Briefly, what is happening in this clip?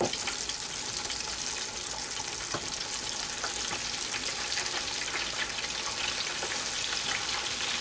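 Breaded potato fries sizzling and crackling in hot oil in an electric deep fryer. The sizzle starts abruptly as the basket goes in and eases slightly over time.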